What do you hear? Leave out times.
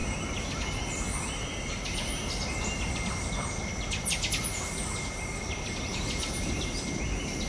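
Scattered short bird chirps over a steady, high-pitched insect drone.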